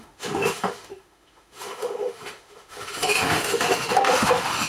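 Metal clanks from a Honda transmission case just pulled from the car as it is handled on the floor: a few sharp knocks, then a longer stretch of clattering and scraping from about three seconds in.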